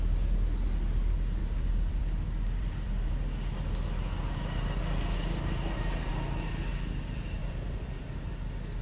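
Low rumble of a motor vehicle engine with a faint hum, slowly fading.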